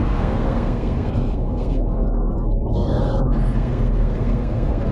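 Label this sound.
vehicle engine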